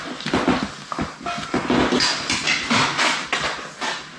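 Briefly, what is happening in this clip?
Labrador puppies playing and scuffling on a wooden floor: a busy run of paw scrabbles, scrapes and knocks.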